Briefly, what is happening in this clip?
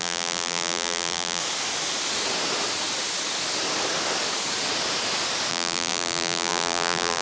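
Pressure washer's water jet, through a green-tipped nozzle, rinsing snow foam off car paintwork: a steady, loud hiss of spray striking the bodywork.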